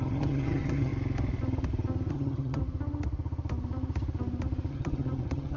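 Quad bike (ATV) engine running steadily at low speed while being ridden, with sharp rattling clicks about two to three times a second.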